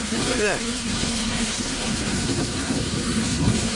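Multirotor hexacopter's electric motors and propellers running at a steady hover, heard from on board as a constant hum over an even hiss.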